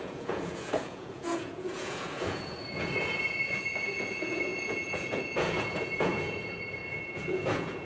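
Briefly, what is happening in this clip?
Steel wheels of freight cars rolling through a hump classification yard, squealing high and steady against the rails in long stretches.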